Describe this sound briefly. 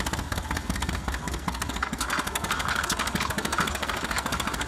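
Engine of a 1919 Blackstone crawler tractor running steadily with a rapid, even exhaust beat while the crawler is driven on its tracks.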